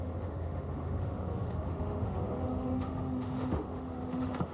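Large diesel engine of a Sumitomo crawler excavator running under load while it works, a steady low drone with a held hum that swells slightly in the middle. A few sharp knocks sound around three to four seconds in.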